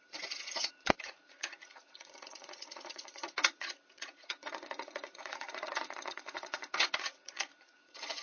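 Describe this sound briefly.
Hand plane shaving a small wooden wedge.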